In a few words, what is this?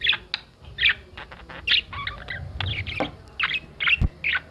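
budgie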